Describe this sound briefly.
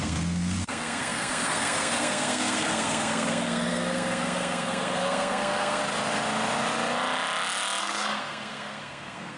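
Sports cars accelerating hard one after another, their exhaust notes rising in pitch through the revs: first an Ariel Atom pulling away.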